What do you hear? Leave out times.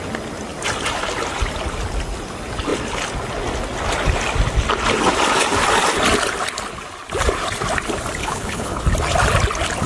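Shallow seawater splashing and sloshing around the legs of a person wading through it, with wind rumbling on the microphone.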